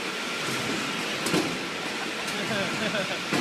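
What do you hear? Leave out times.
Brewery bottling-line machinery running.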